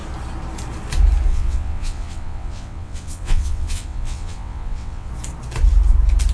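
Scattered light clicks and rustles of trading cards and packaging being handled, broken by three low rumbling thumps a second or so long, the loudest sounds here.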